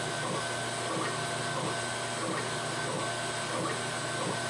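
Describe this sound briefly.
Laser cutter raster-engraving a wooden panel.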